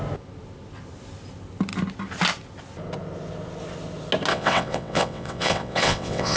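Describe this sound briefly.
Commodore Amiga 1200's internal 3.5-inch floppy drive at work: a low steady motor hum with irregular sharp clicks and clacks of the drive mechanism.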